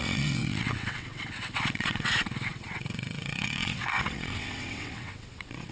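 ATV engine revving up and easing off in several surges as the quad rides across sand, with a sharp click about four seconds in.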